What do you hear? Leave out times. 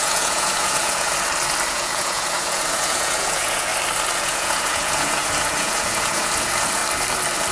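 Chicken livers sizzling in hot oil in a nonstick wok: a steady frying hiss with fine crackles.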